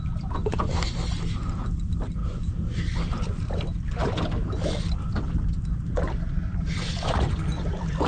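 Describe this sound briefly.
Water lapping and splashing against a small boat's hull in irregular short slaps, over a steady low rumble.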